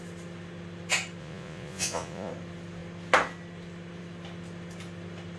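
Steady kitchen-appliance hum under a few sharp knocks and clinks of a measuring cup and mixing bowl handled on the counter, the loudest knock about three seconds in.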